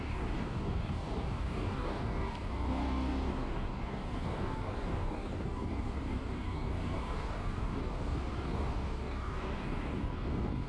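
Yamaha Super Ténéré 1200's parallel-twin engine pulling the bike through a run of curves, heard under heavy wind rush on the rider's helmet microphone. The engine note comes through more plainly about three seconds in.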